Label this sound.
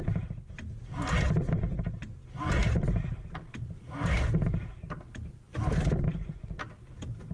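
recoil starter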